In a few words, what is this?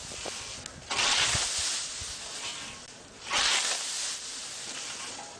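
scythe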